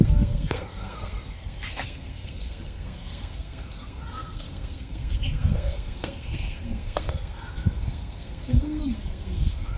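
Small birds chirping: many short, high chirps scattered throughout, with a low rumble near the start and again about five seconds in.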